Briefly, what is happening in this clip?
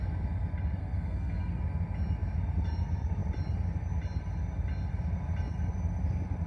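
Two GE diesel locomotives, an ES44AC leading a Tier 4 ET44AC, running with a steady low rumble as they move slowly through a rail yard.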